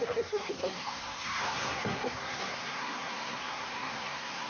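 Bathtub tap running into the tub, a steady rushing hiss of water.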